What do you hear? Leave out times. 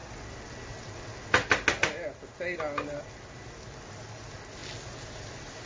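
Food sizzling steadily on the stove as cherry tomatoes char in a dry cast-iron skillet. A wooden spoon stirring the green beans knocks sharply against the pan.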